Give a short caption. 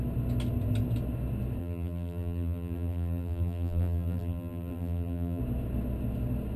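Supercharged 1.6-litre Toyota 4A-GZE four-cylinder engine of a Corolla race car, heard from inside the stripped cabin, running at steady, even revs at low pit-lane speed.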